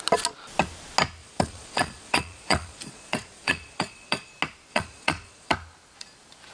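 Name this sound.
wood striking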